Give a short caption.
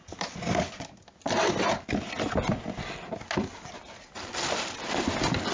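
Cardboard shipping box being opened: flaps and tape pulled with sharp tearing and scraping. Plastic air-pillow packing crinkles and rustles as it is lifted out.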